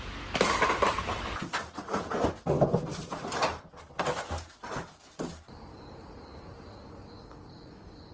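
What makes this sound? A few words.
knocks and crickets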